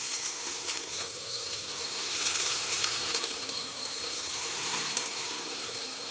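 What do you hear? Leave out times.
Bissell PowerForce bagless upright vacuum running over carpet with its brushroll on: a steady motor rush with a constant whine.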